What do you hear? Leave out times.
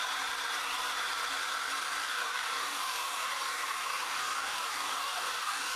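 Domestic hand-held hair dryer switched on and running steadily at one setting: an even rush of air with a motor whine, blowing over wet acrylic paint on a canvas.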